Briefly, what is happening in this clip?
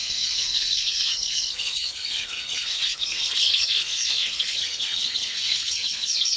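A colony of baya weavers chattering: dense, overlapping high chirps, wheezy trills and short rising whistles.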